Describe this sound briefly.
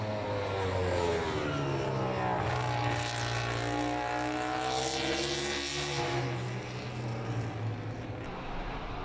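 MotoGP racing motorcycle engine at high revs on track.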